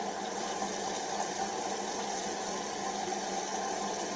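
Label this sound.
washing machine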